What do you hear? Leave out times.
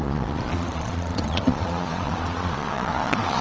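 Road traffic and riding noise heard from a moving bicycle.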